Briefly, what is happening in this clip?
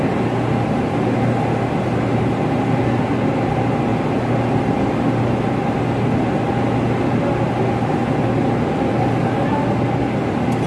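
Steady drone of running air-handling fan machinery: an unchanging hum with a higher steady tone over it.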